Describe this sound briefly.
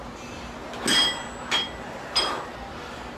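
Plate-loaded dumbbells clinking metal on metal as they are lifted and set down through the reps.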